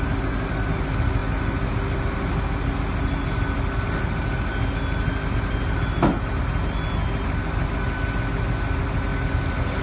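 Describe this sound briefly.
Fire apparatus engines running steadily, a constant engine drone with a few held tones.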